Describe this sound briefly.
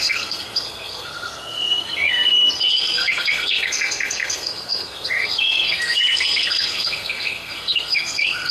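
Birds calling and singing, many short chirps, buzzy trills and high whistles overlapping one another without a break.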